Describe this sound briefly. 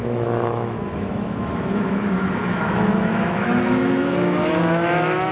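Porsche 911 997 GT3 Cup race car's flat-six boxer engine at high revs on track. The pitch climbs through the gears and falls on downshifts, several times over, with the sound swelling and fading as the car passes and brakes into corners.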